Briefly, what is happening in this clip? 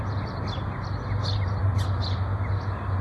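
Small birds chirping over and over.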